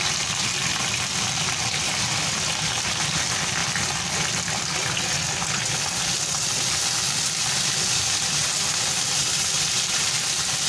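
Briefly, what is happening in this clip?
Chopped okra sizzling as it fries in a steel pan, a steady hiss.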